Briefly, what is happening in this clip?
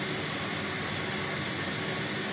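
Steady whirring hum of a kitchen fan.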